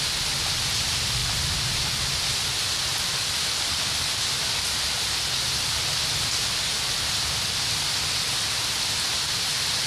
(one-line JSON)
{"title": "Borek, Wroclaw, Poland - Summer storm, gentle rain on Jaworowa 39", "date": "2013-08-09 20:44:00", "description": "Gerard Nerval, Chimery\nsonet ostatni : Złote wersy (Vers dorés)\nprzekład Anka Krzemińska [Anna Sileks]\nAch cóż! Wszystko jest wrażliwe!\nPitagoras\nCzłowieku ! Wolnomyślicielu ! - sądzisz, żeś jeden myślący\nW świecie tym, gdzie życie w każdej rzeczy lśniące :\nOd sił coś opanował twa wolność zależny\nLecz Wszechświat twoje znawstwa głucho sponiewierzy.\nSzanuj w bestii jej siłę działająca :\nW każdym kwiecie jest dusza w Naturze wschodząca ;\nW metalu jest ukryta miłości misteria :\nWszystko jest wrażliwe ! I mocy z bytu twego pełne !\nStrzeż się w ślepym murze szpiegującego wzroku :\nPrzy każdej materii słowo krąży boku ...\nNie wymuszaj jej służby obojętnym celom !\nCzęsto w mrocznym bycie Bóg ukryty mieszka ;\nI jak narodzone oko pokryte jest rzęsami\nW łupinie czysty duch wzrasta wzmocnionej kamieniami !\nVers dorés\nHomme ! libre penseur - te crois-tu seul pensant\nDans ce monde où la vie éclate en toute chose :\nDes forces que tu tiens ta liberté dispose", "latitude": "51.08", "longitude": "17.02", "altitude": "125", "timezone": "Europe/Warsaw"}